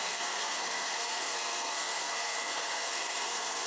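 Hot water tap running full into the sink with a steady hiss, left on so the water runs hotter.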